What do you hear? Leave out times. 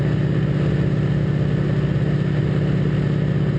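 North American Harvard II's Pratt & Whitney R-1340 Wasp radial engine and propeller droning steadily in flight, heard from inside the cockpit.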